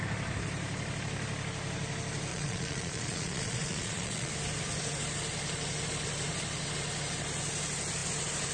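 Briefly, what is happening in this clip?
Yanmar F24D compact tractor's diesel engine running steadily under load while pulling a fertiliser spreader.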